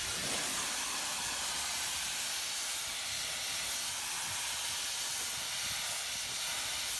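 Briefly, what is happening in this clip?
DOFF superheated steam cleaner's lance jetting steam against brickwork: a loud, steady hiss.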